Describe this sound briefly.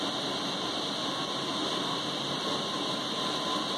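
Teknoway T100 direct warping machine running with yarn threaded through it: a steady mechanical hiss with a faint constant whine.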